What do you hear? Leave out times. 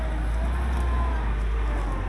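Homemade tractor's engine running close by, its pitch shifting up and down a few times.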